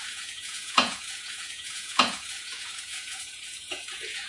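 Metal ladle stirring thick kadhi pakora curry in an aluminium pot, knocking against the pot a few times, over a faint steady sizzle.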